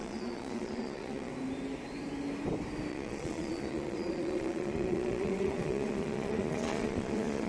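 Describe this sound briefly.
Tobu Ryomo limited express electric train standing at the platform with a steady hum from its equipment and two short hisses of air.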